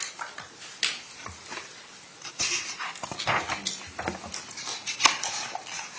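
Courtroom room noise: scattered soft knocks and rustling of people moving and handling things, busier in the second half.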